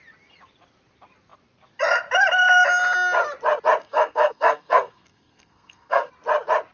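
Rooster crowing once, a long call of about a second and a half that starts about two seconds in, followed by a run of short, quick calls and, after a pause, three more.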